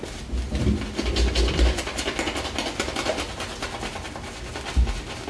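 Shaving brush scrubbing lather on the face: faint, quick scratchy swishing of bristles against stubble, with a couple of soft low bumps.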